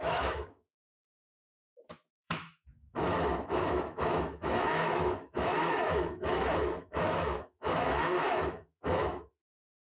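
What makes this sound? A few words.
blender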